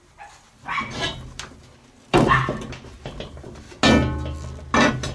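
A heavy cast-iron kazan and its cast-iron stand being lifted and set down on a wooden table: clunks about two and a half and four seconds in, the second followed by a brief metallic ring.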